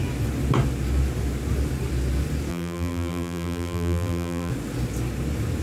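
Small parts handled on a wooden workbench: one sharp tap a little under a second in, over a steady low rumble.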